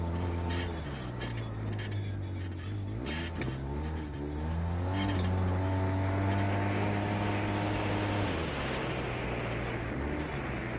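Engine of an off-road vehicle heard onboard while it laps a dirt track. The note steps up and down several times with throttle and gear changes, then drops as it slows about eight and a half seconds in, with a rushing noise in the middle.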